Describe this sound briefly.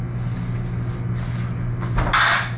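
Tools and hardware being handled and moved about on a garage floor: scattered clicks, clatters and rustles.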